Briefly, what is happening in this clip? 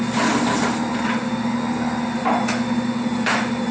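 Ankarsrum stand mixer running steadily at its lowest speed with the dough hook, kneading bread dough: a steady motor hum.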